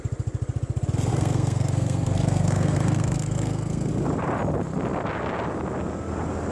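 Small motorbike engine running steadily while riding along, with wind rushing over the microphone growing stronger from about four seconds in.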